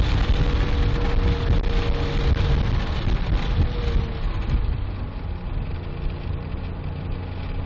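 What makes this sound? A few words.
car engine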